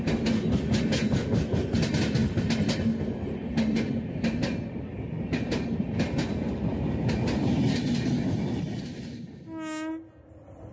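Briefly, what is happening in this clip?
Express passenger train coaches passing close by at speed, the wheels clicking rapidly over rail joints over a steady rumble.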